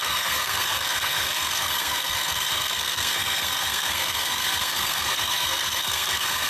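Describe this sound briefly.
The rebuilt engine of a Gravely 812 garden tractor being cranked over on its electric starter in long runs, with a steady whine and even pulsing.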